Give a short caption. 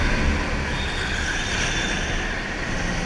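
Sodikart rental go-kart running at racing speed on an indoor track, its motor note rising and falling through the corners.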